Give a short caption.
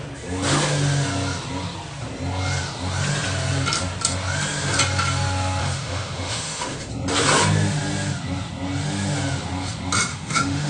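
A hand tool rasping and knocking against a concrete block wall.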